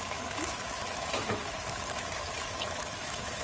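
Steady rushing noise of stovetop cooking, with a pot of mutton gravy simmering on a gas range. A couple of faint brief voice sounds.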